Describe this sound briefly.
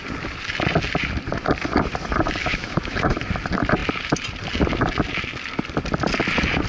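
Scott Aspect 35 hardtail mountain bike riding fast over a dirt and root singletrack: constant rattling and clattering of the frame and parts over bumps, tyre noise on the dirt, and wind on the microphone.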